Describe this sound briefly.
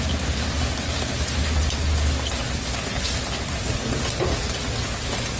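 Steady rain falling, an even hiss of drops.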